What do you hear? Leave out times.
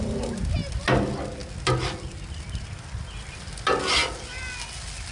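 Food sizzling on a Blackstone steel flat-top griddle over a steady low rumble.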